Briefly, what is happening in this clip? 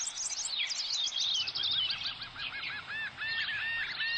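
Several songbirds singing and calling, with many quick chirps and trills overlapping.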